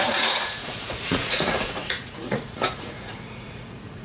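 Small metal engine parts and tools clinking and clattering on a workbench: a burst of clatter at the start, then a string of lighter, separate clinks that die away after about three seconds.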